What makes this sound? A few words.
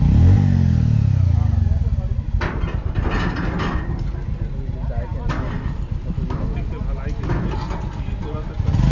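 motorcycle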